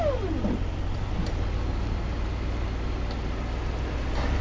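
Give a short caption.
Ford F-250 plow truck's engine running with a steady low rumble.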